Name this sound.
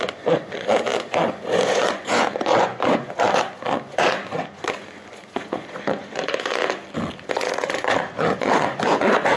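hand saw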